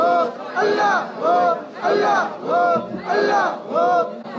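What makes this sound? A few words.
chanting crowd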